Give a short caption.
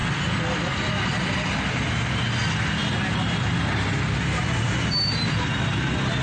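Steady street and traffic noise with background voices.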